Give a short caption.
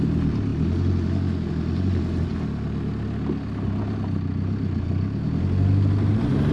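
Toyota Hilux's 3-litre 1KD turbo-diesel engine running at low speed, its revs rising and falling as the vehicle crawls over rough ground off-road.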